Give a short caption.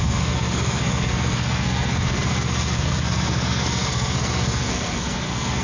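A vehicle engine idling, a steady low hum.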